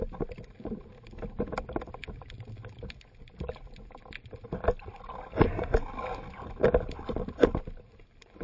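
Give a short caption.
Underwater sound of a spearfishing dive.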